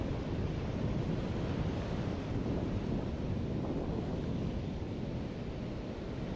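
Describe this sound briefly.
Rough sea surf breaking and washing over a flooded shore, a steady rushing noise, with wind buffeting the microphone.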